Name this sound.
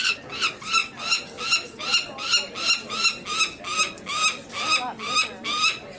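falcon chick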